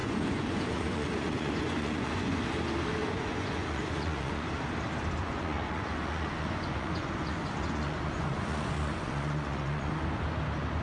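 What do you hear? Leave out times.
Passenger coaches of a State Railway of Thailand train rolling past a station platform.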